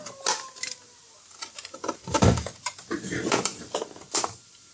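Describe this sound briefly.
Handling clatter of a Philips FP146 turntable's casing as it is turned over by hand on a workbench: a handful of sharp clicks and knocks at irregular intervals, with quiet gaps between.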